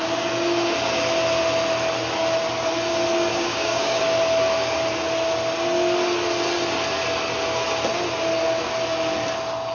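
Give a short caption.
Upright vacuum cleaner running on carpet with a steady motor whine.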